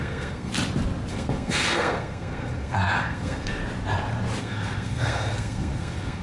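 A man breathing hard through push-ups, with sharp, gasping exhalations about once a second. The loudest comes about two and a half seconds in. After that the breathing is quieter and heavier as he rests on his knees.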